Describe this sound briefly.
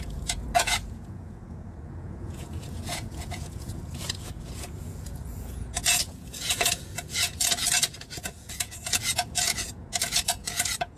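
Light metal clinks and scraping as a manual gearbox's bellhousing and clutch release fork are wiped clean with a rag, coming in clusters of quick clicks.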